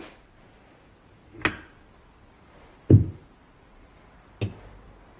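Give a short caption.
Alternator pulley and its small metal parts being taken off the shaft by hand and set down on a workbench: a few separate knocks and clunks.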